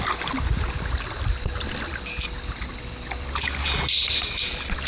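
Water splashing and trickling around a landing net held in the river at the side of a boat, with a trout in the net. One sharp knock comes a little under two seconds in. From about three and a half seconds the splashing turns louder and hissier.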